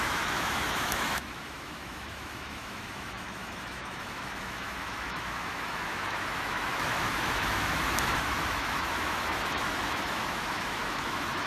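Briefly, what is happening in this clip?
Road traffic on the street, cars passing over a steady low hum.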